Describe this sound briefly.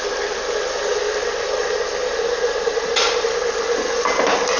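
Pieces of lamb frying and sizzling steadily in fat in a pot.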